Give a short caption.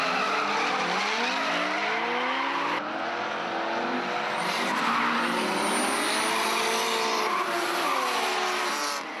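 Several drift cars running in a tandem train, their engines revving up and down over one another while the tyres squeal through the slides.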